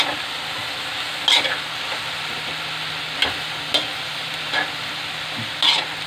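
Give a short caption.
Cabbage, green beans, carrots and pork sizzling steadily in a hot wok while a spatula stir-fries them. The spatula scrapes and knocks against the wok at irregular moments.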